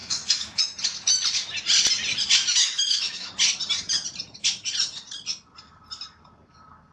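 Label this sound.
monkey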